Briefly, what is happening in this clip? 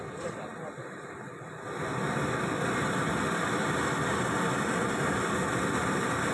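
Zeppelin 768 kompor mawar high-pressure gas burner running with a steady rushing flame.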